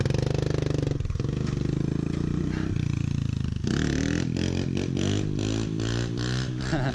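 Small pit-bike engine revving and pulling away, climbing in pitch as it accelerates from about three and a half seconds in, with a rush of wind and rattling over it.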